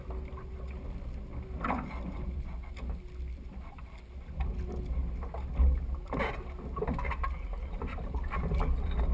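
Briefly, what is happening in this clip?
Water sloshing and splashing against the hull of a Weta trimaran under sail, with wind rumbling on the microphone and a few sharp knocks.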